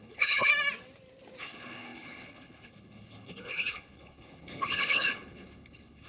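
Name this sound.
goat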